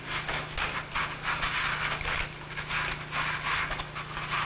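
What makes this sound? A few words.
lion cub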